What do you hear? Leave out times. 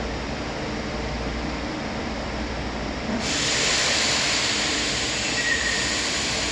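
Kyoto Subway Tozai Line train standing at the platform with a steady low rumble.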